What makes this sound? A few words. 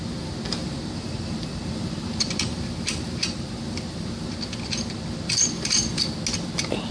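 mechanical seal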